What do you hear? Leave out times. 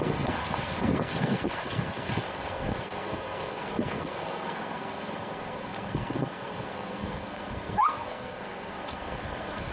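Two dogs play-fighting on grass.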